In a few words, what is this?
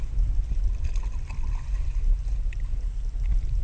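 fish splashing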